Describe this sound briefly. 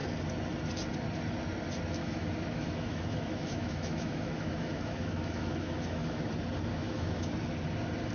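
Soft squishing and pattering of gloved fingers pressing and spreading cooked rice over a sheet of dried seaweed on a bamboo rolling mat, with a few faint clicks, over a steady mechanical hum.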